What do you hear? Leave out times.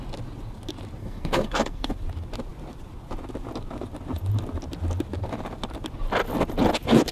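Curtain fabric rustling with scattered small clicks and knocks as a blackout curtain's bottom edge is pushed into its track and the curtain is slid along by hand.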